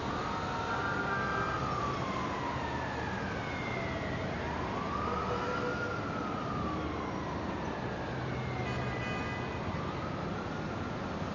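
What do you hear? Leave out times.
Emergency vehicle siren wailing in slow rising and falling sweeps over steady city traffic noise.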